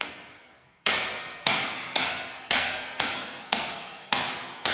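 A soil-filled shrinkage dish being knocked down onto a wooden table top in a steady run, about two knocks a second after one lighter first knock. Each knock has a short ring. The blows settle the soil paste so it spreads to the edges of the dish.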